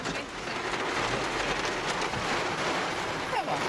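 Heavy rain drumming on a car's roof and windows, heard from inside the car as a dense, steady patter.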